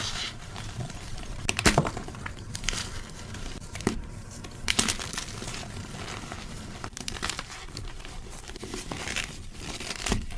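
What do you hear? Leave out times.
Blocks of gym chalk coated in cornstarch being crumbled and crushed by hand into a bowl of powder: a dense, irregular run of crisp crunches and crackles.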